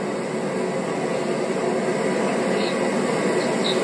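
Steady rushing noise with a low hum, unchanging throughout, with a few faint high chirps in the second half.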